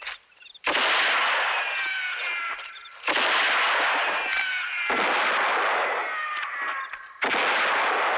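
Gunshots with ricochet whines: five sharp shots, each trailing off over a second or two with several falling whistling tones.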